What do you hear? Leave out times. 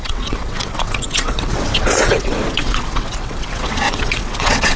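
A large cooked starfish being broken apart by hand close to the microphone: many crisp cracks and crunches of its stiff, spiny skin.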